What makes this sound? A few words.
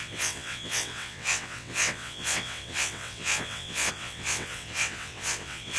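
balloon pump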